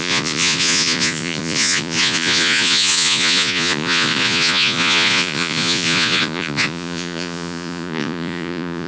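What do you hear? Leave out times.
Pocky box and its foil inner pouch being opened by hand: crinkling and tearing of the wrapper.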